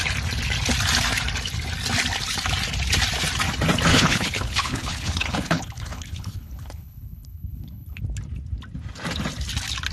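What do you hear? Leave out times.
Water pouring from a large plastic bottle into a plastic bucket, with splashing as catfish slide out into the water.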